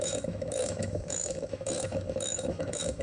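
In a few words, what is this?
ratchet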